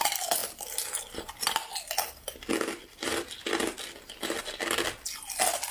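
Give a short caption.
Hard clear ice being bitten and chewed, a dense run of sharp, irregular crunches and cracks, mixed with ice cubes clinking against a glass bowl as they are picked out.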